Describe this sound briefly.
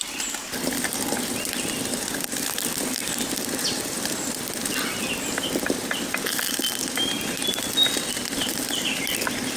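Wood fire crackling under a wok.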